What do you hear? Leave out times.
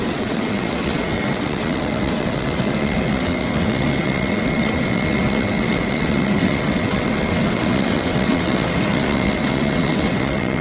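Steady drone of running machinery with a constant hum.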